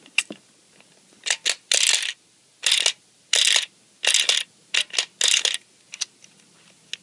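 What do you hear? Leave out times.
Small plastic toy washing machine being handled and turned over.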